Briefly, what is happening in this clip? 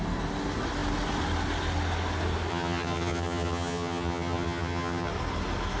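Class 158 diesel multiple unit pulling out.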